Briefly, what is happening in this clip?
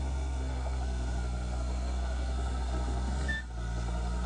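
Heavy diesel engine of earthmoving machinery running under changing load.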